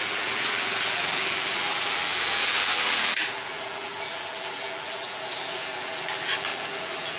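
Street traffic noise, swelling as a vehicle passes, then cut off abruptly about three and a half seconds in. After that comes the quieter, steady sound of a gas burner under a wok, with a few metal clinks of a spatula near the end.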